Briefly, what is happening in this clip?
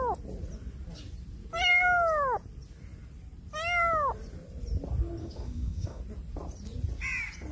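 Young black kitten meowing over and over, about seven cries that mostly fall in pitch.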